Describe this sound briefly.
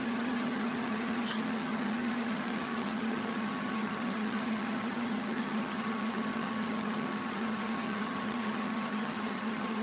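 Steady electrical hum of a Lincoln Square Wave TIG 200 during TIG welding, with a few faint sharp clicks.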